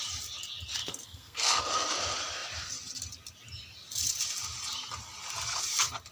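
A small metal bowl scraping through wet concrete mix of cement, sand and gravel, scooping it from a metal pan and tipping it into a plastic bucket mould. There are several separate scraping bursts, each about a second long.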